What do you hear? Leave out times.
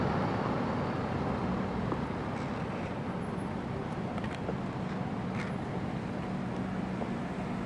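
Fire trucks' engines running as the apparatus drives past and slows in the street, over steady traffic noise.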